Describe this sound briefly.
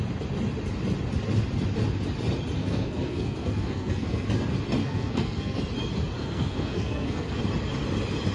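Chu-Kuang express passenger coaches rolling past on the track beside the platform.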